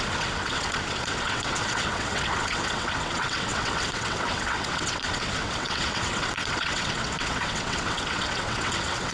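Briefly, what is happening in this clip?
Underwater seabed ambience: a continuous fine crackling and clicking, with no engine or voice in it.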